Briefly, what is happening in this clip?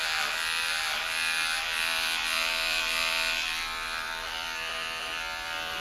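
Electric hair clipper buzzing steadily as it is run over a closely cropped head, the hum wavering slightly in pitch now and then.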